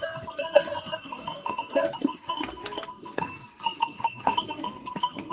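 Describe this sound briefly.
A flock of sheep and rams jostling at a feeding trough. Bells on the animals clink and ring on and off, among scattered small knocks and shuffling.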